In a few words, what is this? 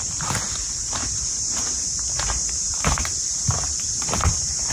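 footsteps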